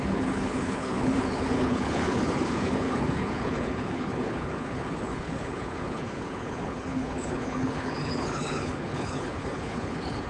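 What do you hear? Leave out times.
SBB Re 460 electric locomotive hauling Intercity coaches slowly past, its motor whine falling in pitch as it slows. It is loudest as the locomotive passes close by.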